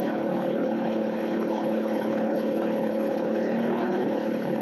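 ATV engine running at a steady low speed, its tone holding even, with a single faint click about four seconds in.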